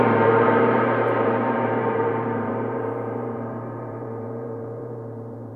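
A large metal gong ringing out after a single mallet strike, many tones sounding at once and slowly fading; the higher tones die away first while a low tone lingers.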